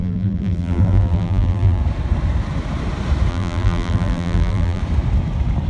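Wind rushing past a moving car and buffeting the microphone, over the low rumble of the car on the road. The rush swells in about half a second in and drops away near the end.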